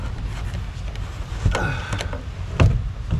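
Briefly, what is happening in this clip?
A steady low mechanical rumble with a few sharp knocks.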